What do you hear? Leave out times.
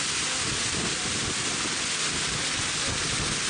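Steady rushing noise aboard a fast-moving open river boat: wind and water spray with an uneven low rumble beneath. It starts and stops abruptly.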